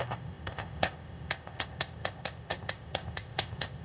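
Rapid, uneven sharp clicks, about four a second, from a homemade CRT picture-tube cleaner box as it is switched on and off over and over to pulse current through a dirty picture tube, over a steady low mains hum.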